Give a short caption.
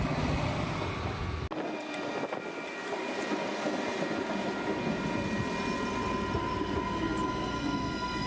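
Adelaide Metro 3000-class diesel-electric railcar passing close, its engine hum and running noise growing louder.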